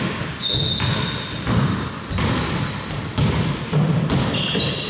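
Basketball bouncing on an indoor court, the bounces coming roughly once or twice a second, with short high squeaks of players' shoes on the floor.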